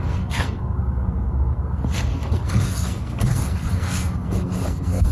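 Soft, irregular rubbing strokes of wet sandpaper by hand over glazing putty on a fiberglass car hood, with two light knocks, one a little past the middle and one near the end.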